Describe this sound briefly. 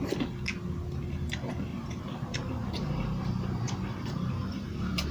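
A man chewing a mouthful of rice and chicken curry: scattered short clicks and smacks from the mouth at irregular intervals, over a low steady hum.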